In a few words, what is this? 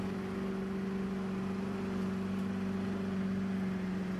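car engine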